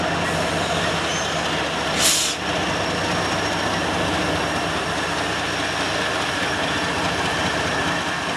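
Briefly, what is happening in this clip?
Norfolk Southern diesel locomotives, an EMD SD70ACe and GE ES44AC units, rolling past close by with engines running and steady wheel and rail noise.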